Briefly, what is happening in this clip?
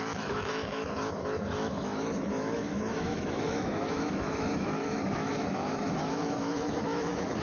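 Car engine held at high revs during a burnout, with the rear tyres spinning and squealing on the pavement.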